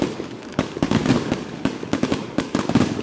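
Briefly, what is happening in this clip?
Fireworks display.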